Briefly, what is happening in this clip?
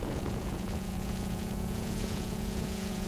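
Multirotor drone's motors and propellers humming at a steady pitch.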